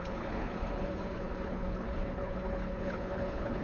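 Lectric XP electric trike riding along pavement at about 13 mph under pedal assist: a steady running noise of motor and tyres, with a constant hum.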